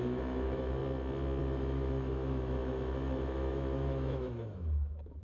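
TaoTao 125 youth ATV's small single-cylinder four-stroke engine running steadily under throttle. About four and a half seconds in, its pitch drops as the throttle comes off and it slows, then the sound cuts off suddenly.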